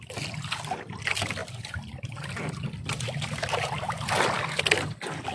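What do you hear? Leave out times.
Water trickling and splashing off a wet gill net as it is hauled over the side of a boat and fish are picked out of the mesh, in irregular small splashes and drips. A low steady hum runs underneath.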